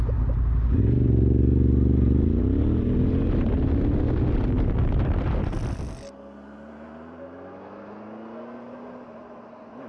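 Motorcycle engine accelerating away from a standstill, its pitch climbing as it pulls. About five and a half seconds in comes a short hiss, then a different, quieter motorcycle engine accelerating with rising pitch.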